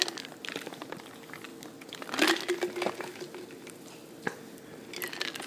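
Crackling and rustling handling noise right at the phone's microphone, coming in three short clusters of clicks, with a faint soft hum about two and a half seconds in.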